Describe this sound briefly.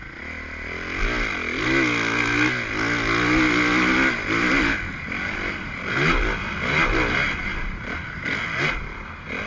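Motocross bike engine heard from the onboard camera, revving hard and easing off again and again as it is ridden around the track.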